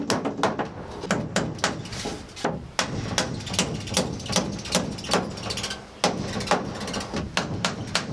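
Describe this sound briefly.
Hammer driving nails into plywood sheathing on a wooden frame: fast runs of strikes.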